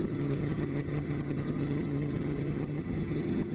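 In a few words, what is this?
motorcycle engine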